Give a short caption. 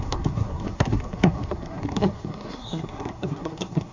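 Hand screwdriver driving a screw into a Toyota Prius's plastic door trim panel, with handling of the trim: an irregular scatter of sharp clicks and knocks over a low steady rumble.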